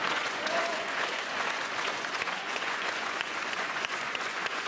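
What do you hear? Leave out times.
Indoor arena crowd applauding, a dense patter of many hands clapping.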